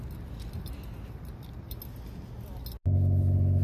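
Mitsubishi Outlander engine idling in Park after a sudden cut about three seconds in, with a loud, steady low exhaust drone, typical of a car whose catalytic converter has been stolen. Before the cut there is only a low background rumble.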